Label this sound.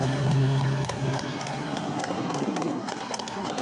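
tram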